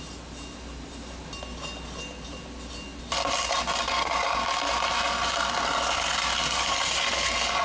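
A metal icing spatula scrapes against the whipped-cream side of a cake as it turns on a cake turntable. The rough, rasping scrape starts about three seconds in and stops shortly before the end.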